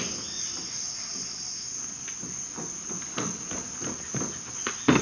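A steady, high-pitched chorus of insects, with footsteps knocking on a wooden boardwalk; the loudest steps come about four and a half seconds in.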